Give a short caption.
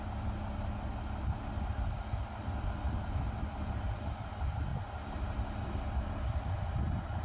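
Garbage truck engine idling with a steady low rumble.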